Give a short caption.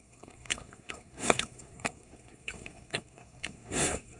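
Close-miked eating sounds: chewing and lip smacks with small clicks as grilled chicken is torn and eaten, and three short breathy puffs.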